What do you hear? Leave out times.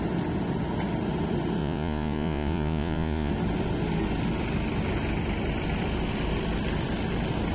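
JCB 3DX backhoe loader's diesel engine running steadily while its arm digs and scoops wet mud.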